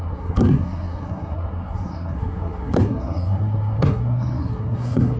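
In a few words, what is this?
dumbbell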